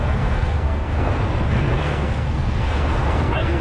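Yamaha VX Cruiser HO WaveRunner's 1.8-litre four-stroke engine running steadily at low, no-wake speed, a constant low drone, with water washing along the hull and wind buffeting the microphone.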